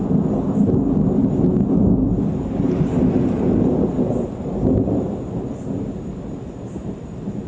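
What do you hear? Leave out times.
Thunder from a dry thunderstorm, with no rain.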